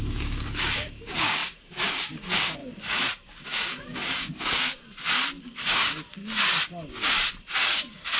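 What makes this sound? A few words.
broom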